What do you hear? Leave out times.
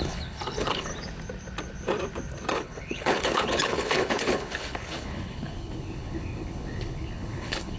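Rustling and sharp clicks from hands working a small bird out of a mist net.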